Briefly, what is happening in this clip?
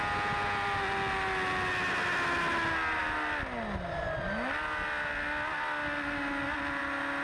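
Suzuki GSX-R600 inline-four engine at high revs, heard from on board at track speed with wind rush over the engine note.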